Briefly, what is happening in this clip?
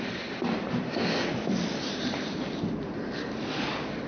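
Scattered knocks and footsteps on a walkway of metal railings and wooden boards.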